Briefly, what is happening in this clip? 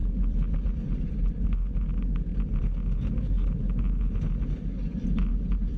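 Subaru rally car at speed on gravel, heard loud from inside the cabin: a steady, heavy engine and drivetrain rumble, with stones and gravel knocking and rattling against the underbody throughout.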